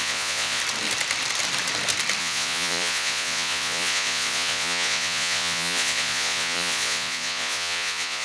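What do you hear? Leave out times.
An H0-scale model passenger train running on the layout track: the steady whir of the model electric locomotive's motor and wheels on the rails, with light clicking over rail joints.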